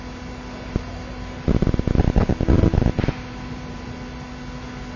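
Steady electrical hum in the recording, with a short burst of crackling noise at the start and a denser run of rapid crackling from about one and a half to three seconds in.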